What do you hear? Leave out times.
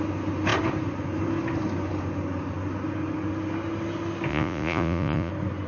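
Komatsu hydraulic excavator's diesel engine running steadily under load while digging and loading, with several sharp knocks of bucket and rock striking.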